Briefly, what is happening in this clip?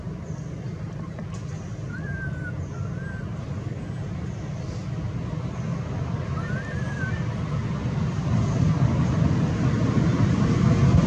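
A motor vehicle passing by.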